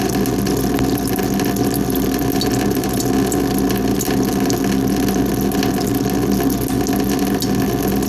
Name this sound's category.
Sound effects > Objects / House appliances